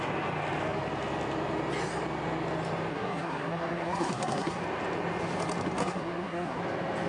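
Inside a Scania L94UB single-decker bus under way: the engine drones steadily under load. Interior fittings rattle in short clusters, mostly around the middle.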